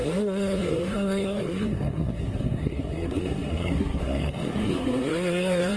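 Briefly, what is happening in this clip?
Yamaha YZ125 two-stroke single-cylinder motocross engine racing, its revs rising and falling constantly as the rider works the throttle through the track, heard from a helmet-mounted camera.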